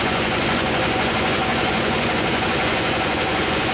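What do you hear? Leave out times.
Sawmill band saw running and ripping a slab off a teak log, a loud, steady mechanical noise with a constant hum that does not change.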